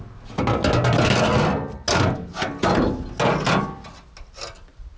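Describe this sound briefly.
Dirt-bike loading ramp being lifted and handled at a pickup's tailgate: an uneven run of thunks and clatters with scraping in between.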